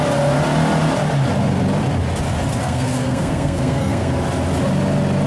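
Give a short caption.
VW Baja Bug's air-cooled flat-four engine running under load, heard from inside the cabin, its note rising and falling with the throttle. Short rattles and knocks come through as the car goes over the rough dirt trail.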